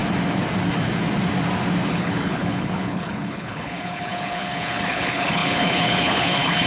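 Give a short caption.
Ruwac FA2000 industrial central vacuum system running.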